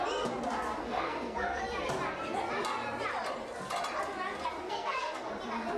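Many children talking and calling out at once in a busy classroom, with a few sharp clinks of metal lunch dishes.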